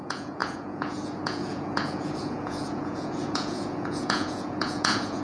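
Chalk writing on a chalkboard: a string of irregular sharp taps and short scratches as the words are chalked, over a faint steady hum.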